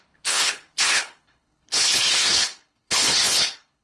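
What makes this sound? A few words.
air blow gun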